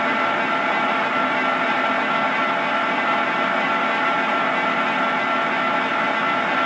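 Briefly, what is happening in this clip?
Barber-Colman 16-16 gear hobber running under power: a steady machine drone with several fixed whining tones.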